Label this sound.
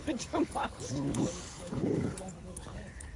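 dog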